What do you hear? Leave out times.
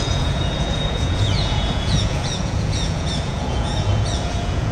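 Many small birds chirping in quick, short, high calls, scattered throughout, over a steady low rumble of background noise.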